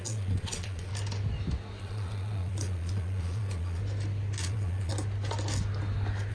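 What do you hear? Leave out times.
Small plastic building bricks clicking as they are handled and pressed together: a few sharp, irregular clicks.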